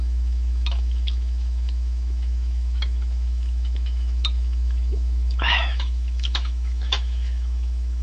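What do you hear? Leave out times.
Eating sounds: scattered small clicks of chopsticks against the bowls and mouth sounds.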